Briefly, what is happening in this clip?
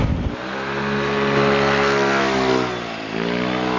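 Motor scooter engines passing through a bend, loud and one after another, the sound changing abruptly between riders.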